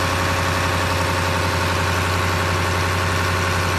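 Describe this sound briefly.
Diesel truck engine idling steadily, with an even low drone.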